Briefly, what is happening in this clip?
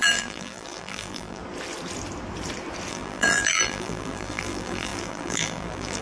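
Metal fork stirring sauce-coated sliced beef in a bowl.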